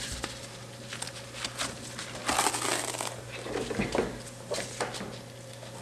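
A silicone mold liner being peeled away from a loaf of hot process soap: faint, scattered rubbery rustling and peeling noises, loudest about two and a half seconds in, over a faint steady low hum.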